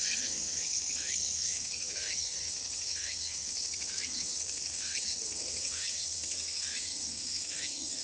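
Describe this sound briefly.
A chorus of insects.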